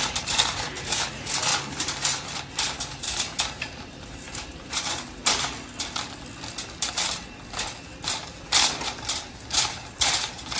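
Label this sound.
shopping cart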